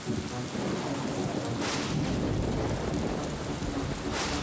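Thunderstorm: heavy rain falling steadily, with low rolling thunder that swells loudest around the middle.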